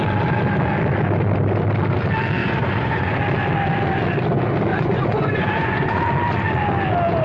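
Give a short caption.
Aircraft engines running with a steady low drone and a whine that rises and falls in pitch several times.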